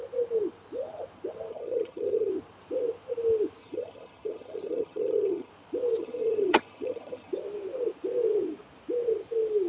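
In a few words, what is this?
bird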